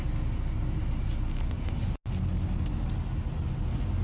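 Double-decker bus on the move, heard from inside on the upper deck: a steady low engine and road rumble. The sound cuts out for an instant a little past halfway.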